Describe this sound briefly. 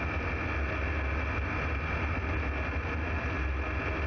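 Ultralight aircraft's engine and propeller running steadily in level flight: a constant drone with a strong low hum and a steady higher whine.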